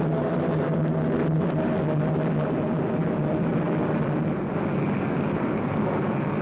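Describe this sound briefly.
Aircraft engines droning steadily.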